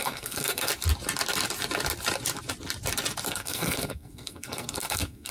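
Crinkling and rustling of a clear plastic sleeve being handled, in irregular bursts for about four seconds, then a pause and a brief bit more near the end.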